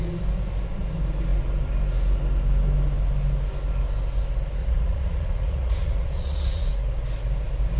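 Steady low background rumble with a faint steady hum, and a faint click about five and a half seconds in.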